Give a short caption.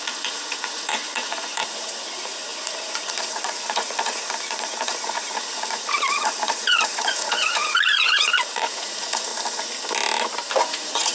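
Cornstarch-coated chicken strips frying in hot oil in a wok.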